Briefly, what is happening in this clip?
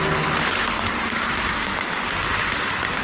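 HO scale model trains running on KATO Unitrack sectional track, a steady mechanical whirr with many fine wheel clicks over the rail joints.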